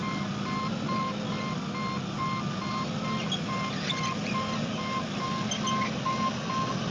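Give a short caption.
John Deere 270C LC amphibious excavator's diesel engine working under load as it crawls on pontoon tracks, with a warning alarm beeping steadily.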